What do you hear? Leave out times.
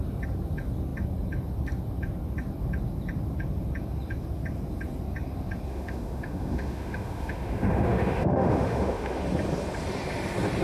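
Steady road and tyre noise inside a moving car's cabin on a wet road.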